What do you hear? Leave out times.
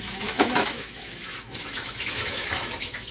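Kitchen tap running into a sink in a steady stream.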